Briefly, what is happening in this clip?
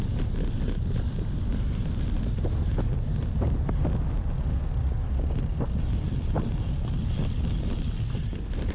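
Steady wind rush on the microphone of a camera carried on a cyclocross ride, a heavy low rumble with scattered clicks and rattles from the bike over rough ground.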